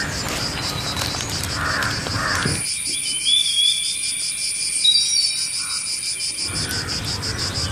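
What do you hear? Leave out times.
Forest ambience: a steady high insect trill, like crickets, with occasional short bird chirps.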